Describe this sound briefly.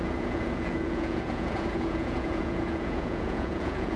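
Class 37 diesel locomotive's English Electric engine running with a steady drone and a thin high whine as the train pulls out slowly over the rails, with some clatter of wheels on the track.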